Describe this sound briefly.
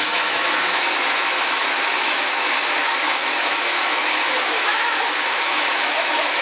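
Countertop blender running at full speed, blending a thick smoothie: a loud, steady whir. A short first burst fades out.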